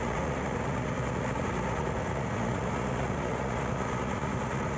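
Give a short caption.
Engine of a motorized outrigger boat (bangka) running steadily under way, a loud even note with a low hum.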